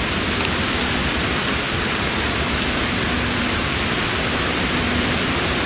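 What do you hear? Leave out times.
Steady rain hissing in the woods, with scattered, irregular sharp ticks of drops.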